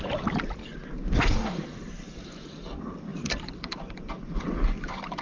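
Shallow river water sloshing and splashing lightly around a wading angler, with scattered faint clicks and one louder splash-like swish about one and a half seconds in.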